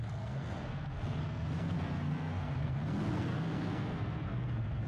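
Monster truck engine revving hard, very loud, the revs rising and falling over a dense roar.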